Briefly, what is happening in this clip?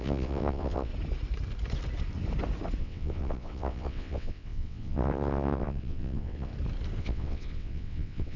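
Downhill mountain bike running fast down a dirt trail: wind buffeting the microphone, tyres rushing over the dirt in three louder surges, and short clattering over bumps.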